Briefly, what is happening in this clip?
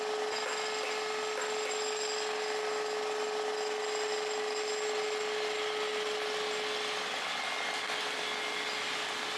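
Electric hydraulic pump of a 1/14-scale LESU Komatsu PC360 RC excavator running with a steady whine.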